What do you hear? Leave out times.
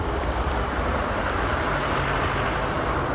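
Steady city street traffic noise.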